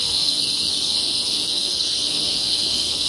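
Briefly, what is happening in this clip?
Cicadas calling in a loud, steady, high-pitched chorus that does not let up.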